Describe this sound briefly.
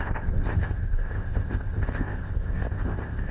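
Continuous rumbling and rattling from fixed outdoor cameras shaking in a strong earthquake.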